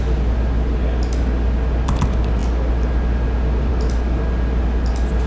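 Scattered computer mouse clicks and keystrokes, a few seconds apart, with the sharpest click just before the end, over a steady low hum.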